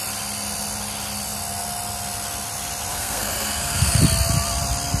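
Blade Nano S2 micro RC helicopter's electric motor and rotors whining steadily while it flies, the pitch wavering slightly. Low rumbling bumps join near the end.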